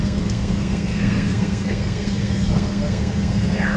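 Steady low drone of an airliner's cabin with the aircraft standing still on the ground, under a faint murmur of passengers' voices.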